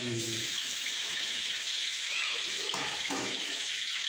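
Hot oil sizzling steadily in a wok as seasoned soy slices fry, a continuous hiss.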